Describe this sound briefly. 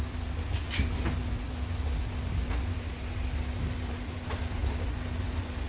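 Steady low rumble with a faint even hum from the studio's air conditioning, with a few faint taps.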